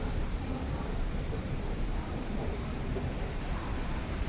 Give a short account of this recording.
Walking through the small alley, Then went into the MRT station, Traffic Sound